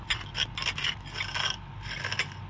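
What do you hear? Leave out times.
Smith's salt and vinegar potato chips being crushed by hand in a bowl.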